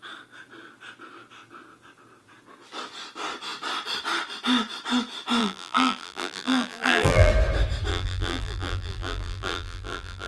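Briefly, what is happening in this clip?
A person panting heavily in a steady rhythm.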